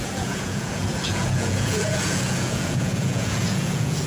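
Soft hiss of a hand-pump pressure sprayer misting potted plants, a little stronger between one and two and a half seconds in, over a steady low background rumble.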